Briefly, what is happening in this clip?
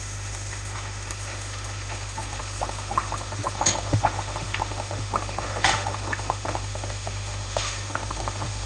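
Handesh batter of rice flour, plain flour and sugar frying in hot oil in a pan.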